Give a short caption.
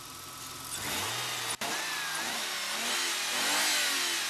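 Kia Carnival 2.5-litre V6 petrol engine idling steadily.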